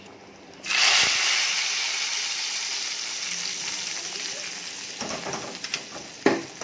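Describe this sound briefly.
Hot oil tempering of cumin, fennel, bay leaf, cinnamon and curry leaves poured into chana kurma gravy.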